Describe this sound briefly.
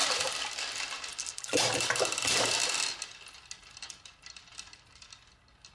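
A hand swirling water and colourful balls in a glass aquarium.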